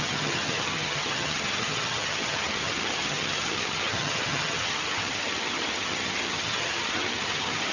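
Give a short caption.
A steady, loud hiss that stays even throughout.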